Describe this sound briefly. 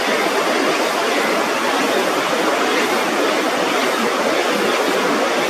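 Water pouring over a river weir in a steady, loud rush, the flow swollen to its fullest after a typhoon.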